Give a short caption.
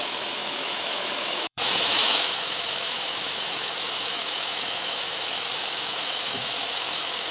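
Steady high hiss of a rotary hot-water carpet-extraction tool working a rug, its vacuum pulling air and water up through the hose.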